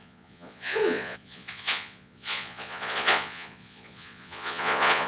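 Paper being handled and rustled in several short, irregular bursts.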